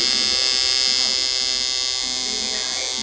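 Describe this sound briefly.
Custom Eikon two-coil tattoo machine set up as a liner, running with a steady electric buzz as its electromagnets snap the armature bar against the contact screw.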